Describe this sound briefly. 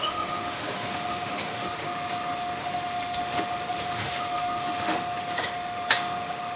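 A tractor engine runs steadily with a constant hum.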